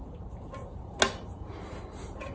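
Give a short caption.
Sparse light clicks and taps of hand tools on the clutch bolts of a motorcycle engine as they are tightened.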